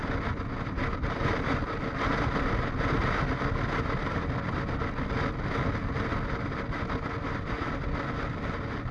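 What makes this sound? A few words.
motorcycle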